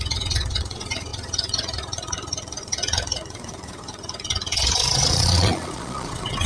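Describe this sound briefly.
Old tractor diesel engine running just after starting, with a low steady chugging idle.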